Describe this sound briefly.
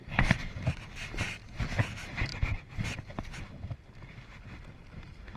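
Irregular knocks, thumps and rubbing of handling aboard a plastic fishing kayak, some from an arm brushing against the camera.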